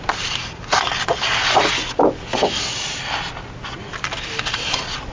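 Sheets of patterned scrapbook paper being leafed through and slid over one another: quiet rustling and sliding with a few light ticks.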